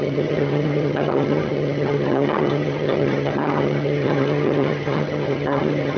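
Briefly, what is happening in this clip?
Candy front-loading washing machine in its wash phase: a click.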